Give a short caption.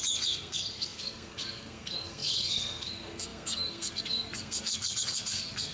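Hungry hand-reared finch chicks giving rapid, high-pitched begging chirps as they are fed from a syringe.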